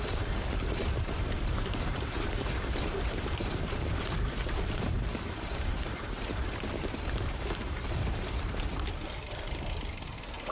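Gravel bike being ridden over a rough off-road trail: tyres crunching and the bike rattling with many small knocks over the bumps, with wind buffeting the microphone.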